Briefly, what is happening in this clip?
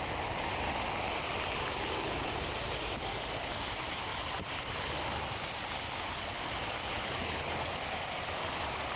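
Jet airliner engines rumbling as a Boeing 787 climbs out.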